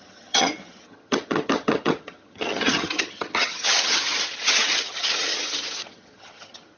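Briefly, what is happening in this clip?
Kitchen handling sounds.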